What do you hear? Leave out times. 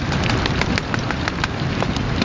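Wood fire crackling with many small sharp pops, over a steady sizzle of spinach and bacon frying in a small skillet set in the flames.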